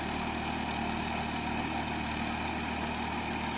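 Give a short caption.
Tractor diesel engine running steadily as the tractor works across a flooded paddy field on steel cage wheels, puddling the mud.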